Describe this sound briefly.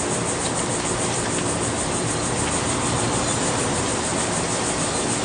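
1979 Casablanca Columbia II ceiling fan running steadily at speed: an even rushing noise with a thin high hiss over it.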